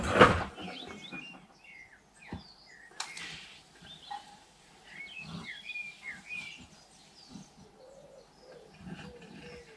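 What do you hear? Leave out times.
Small birds chirping on and off, broken by a few sharp knocks.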